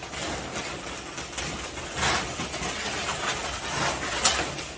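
Latex twisting balloons rubbing and rustling against each other as a balloon flower is pushed into place among the balloons of a figure, with a few soft knocks and a sharp tick a little before the end.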